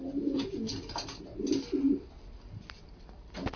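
Domestic pigeons cooing, a run of low, rolling coos over the first two seconds or so. A few brief scuffing noises come near the end.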